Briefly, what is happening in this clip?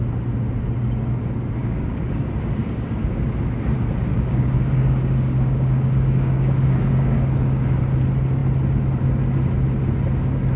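A car driving on a mountain highway: a steady low engine drone over tyre and road noise.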